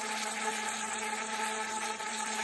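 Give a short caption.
Electric blender running steadily at one motor pitch, grinding garlic with water and cooking oil into a smooth paste.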